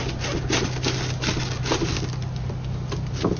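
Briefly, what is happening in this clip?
Irregular clicks, taps and knocks of a hand scraper working against a fiberglass mold form.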